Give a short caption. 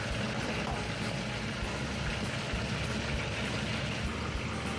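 A pot of rockfish broth at a rolling boil on a gas burner, bubbling steadily. There are a couple of sharp clinks.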